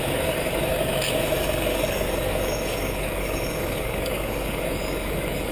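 City bus engine running close by, a steady low rumble over street traffic noise.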